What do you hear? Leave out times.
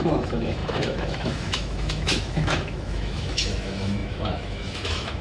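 Barbershop sounds: a handful of sharp clicks and knocks over a steady low rumble, with voices in the background.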